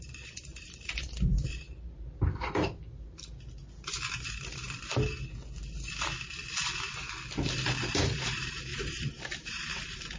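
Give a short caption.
Tiny plastic beads streaming out of a squeezed plastic piping bag and pattering onto a glass baking dish.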